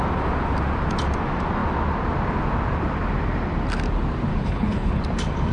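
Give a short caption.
Steady downtown street traffic: cars and buses running, with a few light clicks scattered through it.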